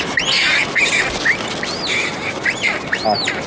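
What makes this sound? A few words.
monkey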